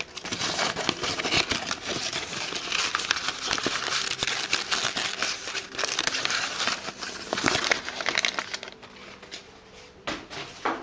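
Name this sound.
wrapping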